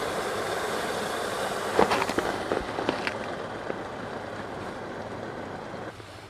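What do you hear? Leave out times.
Plastic cooking pouch rustling and clicking as it is sealed.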